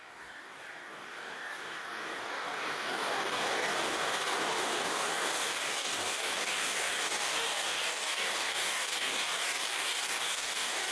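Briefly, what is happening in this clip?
Tohoku Shinkansen E2-series train running through the station at speed.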